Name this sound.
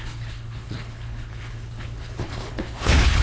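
punching bag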